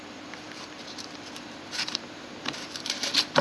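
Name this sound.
phone charging cable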